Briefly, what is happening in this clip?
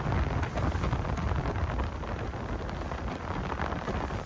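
Wind buffeting the microphone on a boat at sea: a dense, uneven low rumble with scattered small clicks.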